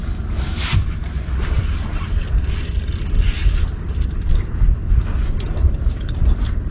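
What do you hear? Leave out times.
Wind buffeting the microphone over open water from a small boat: a steady low rumble that swells and dips irregularly, with faint splashing hiss above it.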